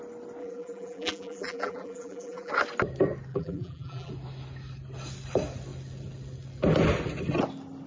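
Silicone spatula tapping and scraping against a nonstick frying pan in a few light knocks, then a louder clatter about seven seconds in as a pancake is flipped and lands back in the pan.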